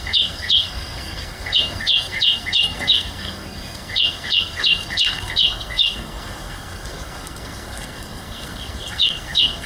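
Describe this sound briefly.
A bird calling in quick runs of sharp, evenly spaced chirps, four to six at a time with short pauses between, over a thin steady high insect whine.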